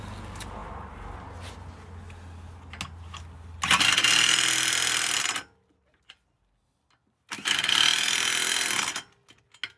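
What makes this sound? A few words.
impact wrench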